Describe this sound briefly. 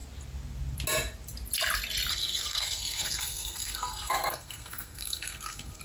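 Onion water poured from a stainless steel saucepan into a drinking glass.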